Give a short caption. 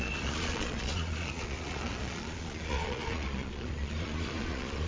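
Freight train's covered hopper cars rolling past on steel wheels, a steady rumble with faint wheel squeals now and then.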